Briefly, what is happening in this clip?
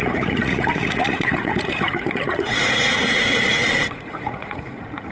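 Scuba diver breathing through a regulator underwater.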